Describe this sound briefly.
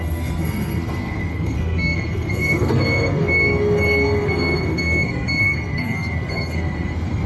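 New Intercity Fleet train's passenger door opening at a platform.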